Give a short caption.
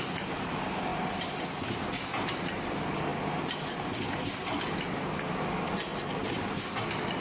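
Paper-plastic blister packaging machine running: a steady hum with frequent clicks and knocks from its sealing press and card-feeding mechanism.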